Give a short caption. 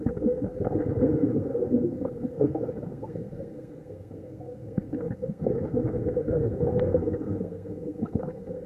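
Muffled underwater gurgling and bubbling of scuba regulator exhaust bubbles, heard through an underwater camera.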